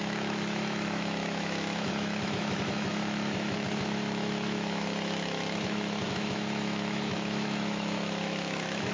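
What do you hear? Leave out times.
A large engine running steadily and loudly.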